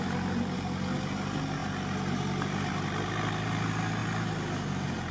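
Off-road 4x4's engine running steadily at low revs, heard from inside the cab as the vehicle crawls over a sandy track.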